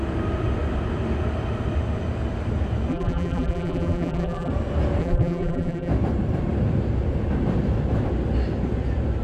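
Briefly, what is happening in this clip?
Osaka Metro 22 series subway train running, heard from inside the car: a steady rumble of wheels on rail with a few rail-joint clicks.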